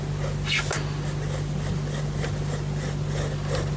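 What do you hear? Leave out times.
Pencil drawing on sketchbook paper: faint, scratchy strokes come and go.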